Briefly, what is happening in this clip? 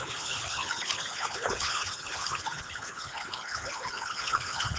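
Shallow stream trickling steadily over a pebble bed.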